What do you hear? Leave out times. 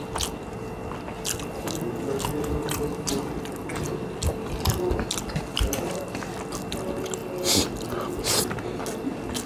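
Two people eating rice and curry with their fingers: chewing, lip smacks and the wet squish of rice being mixed by hand, heard as many small sharp clicks throughout. A faint steady hum runs underneath.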